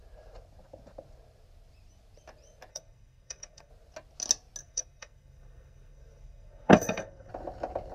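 Light metallic clicks and clinks of a metal lathe being handled by hand while stopped, scattered and irregular, with a louder knock near the end.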